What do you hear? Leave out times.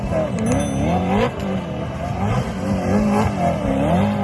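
Koenigsegg hypercar's twin-turbo V8 being revved hard while the car spins donuts on a wet road. The engine pitch rises and falls over and over.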